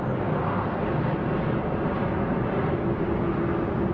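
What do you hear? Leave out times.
Jet airliner engines running: a loud, steady rushing noise with a constant low hum.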